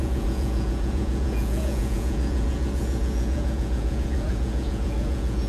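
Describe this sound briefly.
EMD GP7 diesel-electric locomotive's 16-cylinder two-stroke engine running steadily, a loud low drone with a fast, even pulse.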